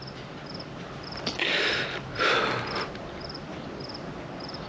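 Crickets chirping faintly, a short pulsed chirp repeating at an even pace, with two short breaths close to the microphone about one and a half and two and a half seconds in.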